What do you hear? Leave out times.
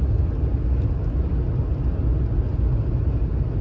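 BMW 760 V12 sedan under way at a steady speed: an even low rumble of engine and road noise that holds without change.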